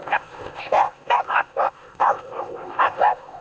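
Dogs barking in play: about ten short, sharp barks, some coming in quick pairs.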